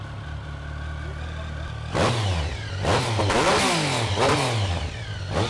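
Triumph Speed Triple 1050's inline three-cylinder engine idling steadily just after starting, then revved in a string of quick throttle blips from about one and a half seconds in.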